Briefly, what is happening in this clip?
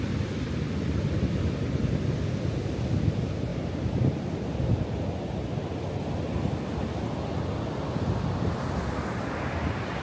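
Ocean surf breaking and washing up a sandy beach, with wind rumbling on the microphone.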